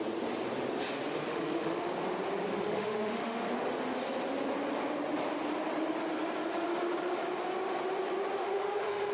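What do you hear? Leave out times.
Moscow Metro train's electric traction motors whining in a chord of tones.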